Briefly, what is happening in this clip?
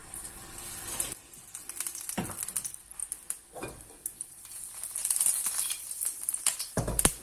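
Cooking oil poured into a hot wok over dried red chillies, with scattered knocks and clatter.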